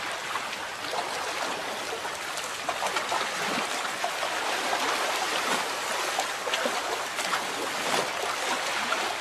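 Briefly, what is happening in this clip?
Water gently lapping against a boat's hull.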